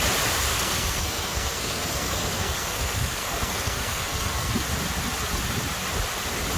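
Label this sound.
stream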